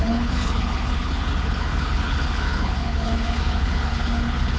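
Diesel engines of a crawler excavator and a dump truck running during coal loading: a steady low rumble, with the engine pitch drifting slightly up and down.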